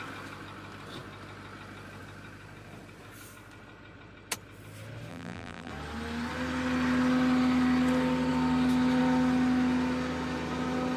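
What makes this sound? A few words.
tow truck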